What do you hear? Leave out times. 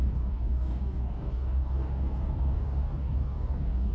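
Toyota Land Cruiser HJ61's 12H-T turbo-diesel straight-six running as the truck is driven to warm it up after a coolant refill.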